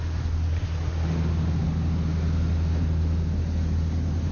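Boat engine droning steadily at cruising speed, about 13 knots, with a constant low hum over a rush of wind and water.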